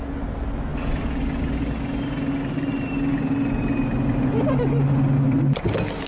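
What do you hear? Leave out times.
Toyota Land Cruiser Prado's engine droning steadily and growing louder.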